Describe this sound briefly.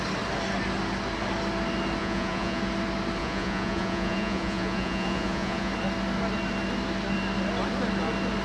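Parked fire engine running at a fire scene, a steady low drone with held tones from its diesel engine and pump.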